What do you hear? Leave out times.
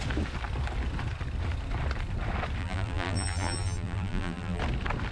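Wind rumbling on the microphone of an action camera on a moving mountain bike, over the rattling knocks of the bike's tyres, chain and frame on a rocky trail descent.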